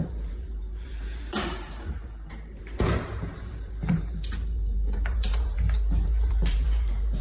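Refrigerator and kitchen cabinet doors being shut and handled: two sharp knocks about a second and a half apart, then a run of lighter clicks and taps.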